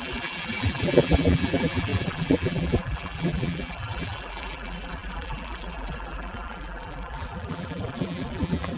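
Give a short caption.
East Coast InterCity 225 train of Mark 4 coaches, led by driving van trailer 82208, running past along the platform: irregular wheel knocks and rumble over the rails with a faint steady whine.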